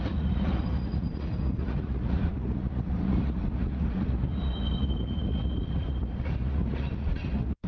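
Freight train of loaded centerbeam flatcars rolling past: a steady low rumble from the cars, with thin high wheel squeals coming and going, the longest from about four and a half to six and a half seconds in. The sound drops out for an instant near the end.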